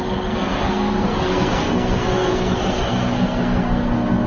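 Giant mining haul truck's diesel engine running under load as the loaded truck drives toward the camera, a steady drone that rises slightly in pitch near the end as it puts out black exhaust smoke.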